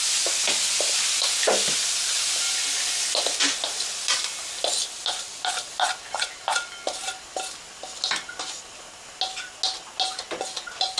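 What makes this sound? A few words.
wok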